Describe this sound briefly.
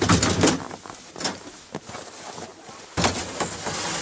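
Gear being loaded into the back of a van: knocks and clunks of items set down on the cargo floor, with scraping and rustling as they are pushed in.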